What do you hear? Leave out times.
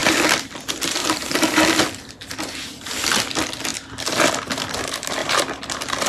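Clear plastic sleeve crinkling and rustling as a rolled diamond painting canvas is worked into it, in irregular bursts with short pauses.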